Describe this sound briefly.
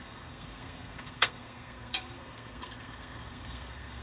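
Cordless drill spinning a rotary brush on flexible rods inside a dryer vent duct.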